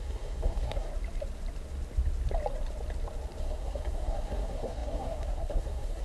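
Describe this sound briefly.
Muffled water noise recorded underwater: a steady low rumble of moving water with a hazy mid-pitched hiss and scattered faint clicks and crackles.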